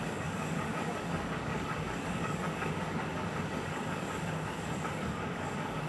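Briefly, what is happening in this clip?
Steady background hiss. A few brief, faint voice-like sounds rise above it now and then.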